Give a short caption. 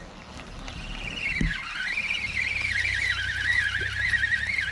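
A few sharp knocks of handling.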